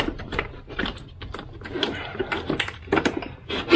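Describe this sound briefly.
Irregular knocks, clicks and scrapes of parts being handled in a Land Rover Discovery 3 engine bay: the brake master cylinder, its brake pipes and the vacuum brake booster being shifted and yanked about by gloved hands.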